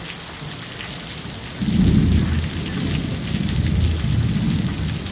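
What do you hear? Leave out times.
Heavy rain pouring down steadily.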